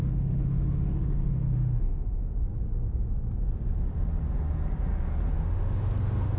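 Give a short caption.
1991 Chevrolet Corvette C4's 5.7-litre V8 running while the car is driven, over steady road and wind noise.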